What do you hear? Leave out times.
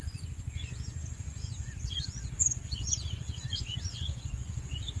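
Small birds chirping in short scattered calls over a steady low rumble and a thin, steady high whine.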